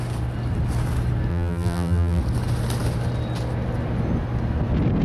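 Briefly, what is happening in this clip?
Steady low drone of a distant Norfolk Southern diesel locomotive, with wind buffeting the microphone.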